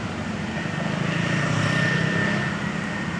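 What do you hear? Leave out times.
A motor vehicle passing.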